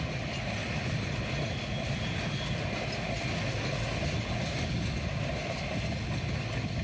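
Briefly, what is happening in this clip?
Empty log wagons and container flat wagons of a freight train rolling past close by, a steady, unbroken rumble of steel wheels running on the rails.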